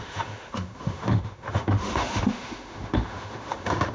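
Hands handling a cardboard trading-card hobby box: scattered rustles, scrapes and light taps of cardboard.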